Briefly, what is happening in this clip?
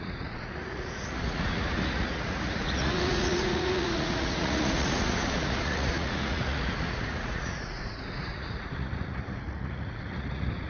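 Onboard sound of a small electric RC model plane in flight: wind buffeting the camera's microphone over the high whine of the motor and propeller.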